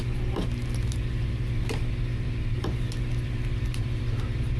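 Scattered sharp clicks, roughly one a second, of small Lego plastic pieces being handled and pressed together, over a faint steady low hum.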